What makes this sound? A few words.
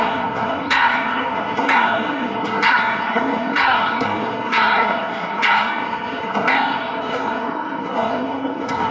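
bell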